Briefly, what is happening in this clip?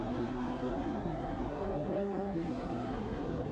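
Onboard sound of a Pro Late Model race car's V8 engine under racing load on a short oval, its pitch rising on the straights and falling into the turns, over and over.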